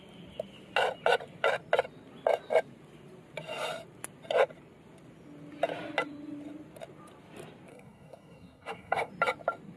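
Steel kitchen knife tapping and scraping against a terracotta clay plate as it presses a crumb-coated chicken fillet into shape. Sharp clicks come in uneven bunches, a quick run of four about a second in and another run near the end, with a short scrape in between.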